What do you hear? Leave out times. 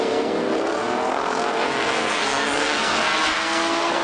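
Several stock car engines racing at once, their pitches rising and falling as the drivers rev and lift off, over a steady haze of engine and exhaust noise.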